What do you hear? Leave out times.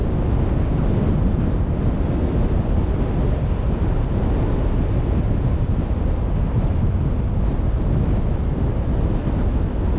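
Steady low rumble of wind and road noise from a car driving along, with wind buffeting the microphone.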